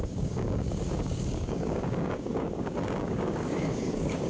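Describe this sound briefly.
Wind rushing over the microphone of a moving motorcycle, with the motorcycle and road traffic underneath as a steady, loud rush.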